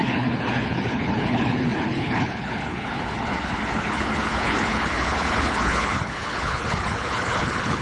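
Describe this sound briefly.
Passenger train hauled by a WAP-7 electric locomotive running past at speed: a loud, steady rush and rumble of wheels on rail. The tail of the locomotive's horn falls in pitch and dies away in the first moments.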